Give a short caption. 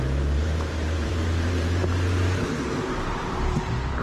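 Ford Bronco's engine pulling under load as it crawls over trail rocks.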